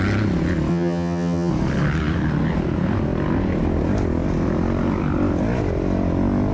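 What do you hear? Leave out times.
A 250cc dirt bike's engine ridden hard off-road, its revs rising and falling over and over.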